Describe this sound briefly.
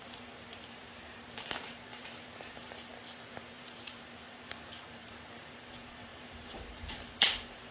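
Small piece of origami paper being folded and creased by hand: faint crinkles and soft ticks.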